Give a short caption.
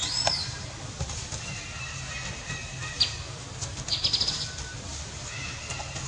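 High, thin animal calls.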